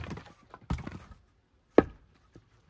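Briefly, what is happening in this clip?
Firewood being chopped with an axe.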